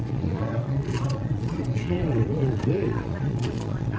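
Steady low hum with faint, wordless voices behind it, and a few light clicks and crackles as a clear plastic snack tub with keys hanging from the hand is handled.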